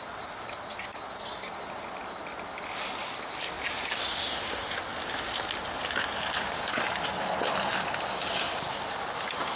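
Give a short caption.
A high, finely pulsing trill from a chorus of insects runs steadily throughout. A few soft scrapes and taps of fingers against weathered wood come through now and then.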